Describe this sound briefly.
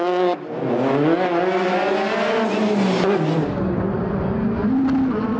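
Citroën DS3 rally car engine revving hard as the car drives past, its pitch climbing and falling through repeated gear changes.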